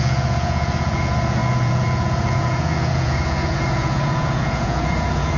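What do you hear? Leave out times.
Canadian National diesel freight locomotives approaching at the head of a loaded grain train: a steady low engine rumble that grows gradually louder as they draw near.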